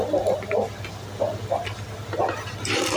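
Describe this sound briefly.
Handling noise from multimeter test leads and probes on an old bicycle dynamo: light taps and rustling.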